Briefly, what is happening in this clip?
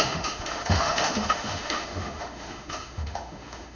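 Light clicking and clattering from four-week-old golden retriever puppies playing in and around a PVC-pipe play frame hung with wooden dowels, on a tile floor.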